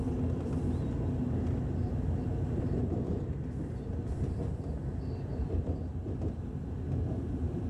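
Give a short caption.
Passenger train heard from inside the carriage while it runs: a steady rumble of wheels on the track and running gear, with a few faint clicks.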